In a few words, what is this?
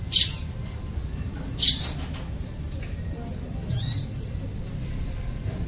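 sunbird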